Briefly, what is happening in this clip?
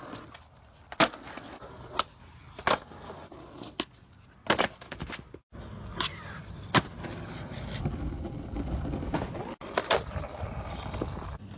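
Skateboard wheels rolling on rough concrete, with many sharp wooden clacks of the board's tail popping and the board landing and slapping down during street tricks.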